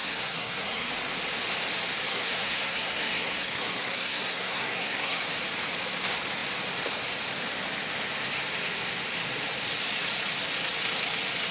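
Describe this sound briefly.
Heavy rain and water hissing steadily around a car, heard from inside the cabin, with the car's engine running low underneath.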